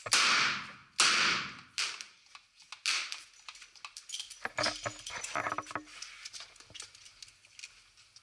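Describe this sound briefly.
Ruger GP100 revolver fired in quick strings of shots, each shot sharp and echoing off the walls of an indoor range. Five strings are separated by pauses filled with small metallic clicks of the revolver being reloaded.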